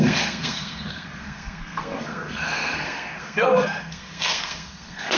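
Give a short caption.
Plywood sheet being shifted and knocked into line on a 2x4 wooden frame on a concrete floor: irregular wooden knocks and scrapes.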